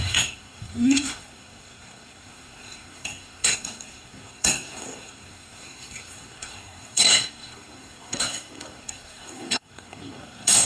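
Metal spoons and forks clinking and scraping against ceramic plates while people eat, as scattered short clinks every second or two, the loudest about two-thirds of the way through and near the end.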